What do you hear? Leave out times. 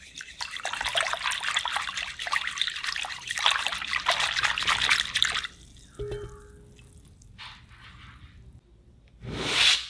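Wire whisk beating a thin yeast, sugar and salt water mixture in a glass bowl.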